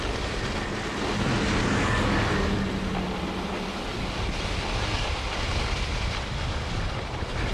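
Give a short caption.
Wind buffeting the microphone of a camera carried downhill at speed, over the steady hiss of a board or skis sliding on groomed snow.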